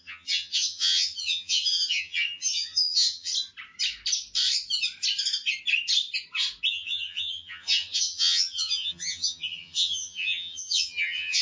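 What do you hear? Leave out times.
Oriental magpie-robin singing loudly and without pause: a fast, unbroken run of short, sharp whistles and chirps.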